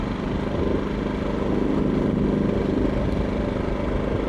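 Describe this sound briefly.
A small engine running steadily at an even speed, a constant drone with no changes or sharp events.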